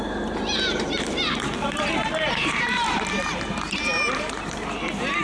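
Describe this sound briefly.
Young players' high-pitched shouts and calls across a football pitch, unintelligible and overlapping, over a steady low outdoor rumble.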